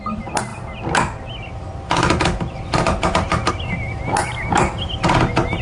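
Dymo handheld label embosser being worked by hand: the letter wheel clicking round as it is turned and the grip squeezed to punch letters into the tape. Two sharp clacks, then a quick, irregular run of clicks from about two seconds in.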